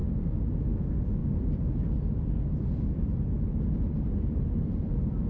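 Airbus A321 cabin noise heard from a window seat: a steady low rumble of engines and rushing air during the descent to land.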